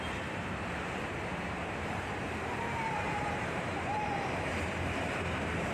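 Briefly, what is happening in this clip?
Steady hiss of road traffic passing below, mixed with wind on the microphone.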